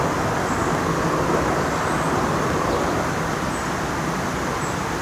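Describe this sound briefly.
Steady background hum of distant road traffic, even in level throughout.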